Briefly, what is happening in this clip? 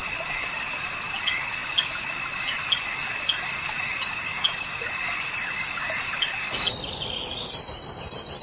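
Night insect ambience: crickets keep up a steady high trill with regular chirps.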